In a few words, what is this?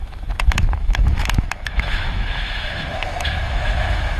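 wind noise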